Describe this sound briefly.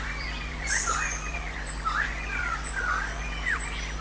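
Rainforest birds calling.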